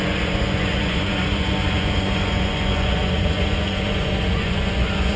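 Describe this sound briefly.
Quadcopter hovering at a distance, a steady hum from its motors and propellers, with wind rumbling on the microphone.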